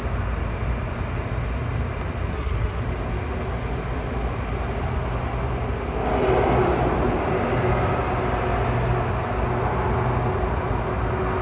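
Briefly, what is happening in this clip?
Freight train's diesel locomotives running as the train pulls slowly along the track, a steady low rumble.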